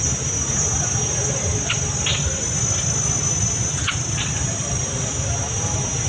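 Steady high-pitched insect chorus, typical of crickets, with short sharp chirps about one and a half seconds in and again about three and a half seconds in.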